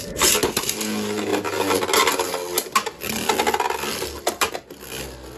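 Two Dynamite Belial Beyblade spinning tops ripped from their string launchers into a plastic stadium. They then spin with a steady whir, with several sharp clacks of impacts along the way.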